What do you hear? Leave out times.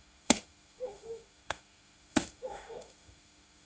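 Handfuls of wet mud plaster slapped by hand onto an old mud wall being replastered: about eight sharp, separate slaps at uneven intervals.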